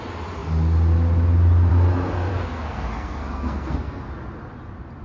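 A motor vehicle passing on the street. A low engine rumble comes in suddenly about half a second in, stays loud for about a second and a half, then drops and fades away.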